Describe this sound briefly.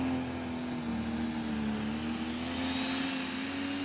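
Diesel pulling tractor at full throttle hauling a sled down the pull track.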